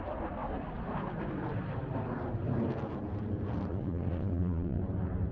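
Saab J35 Draken jet fighter flying overhead, its single turbojet engine loud and steady, the noise shifting lower to a deep rumble in the second half.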